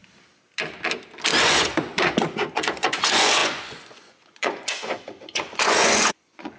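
Cordless drill-driver with a socket spinning out the 10 mm bolts that hold the sunroof assembly to the roof: one run of about three seconds, then several shorter bursts with pauses between.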